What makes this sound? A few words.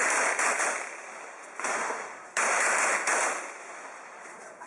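pistol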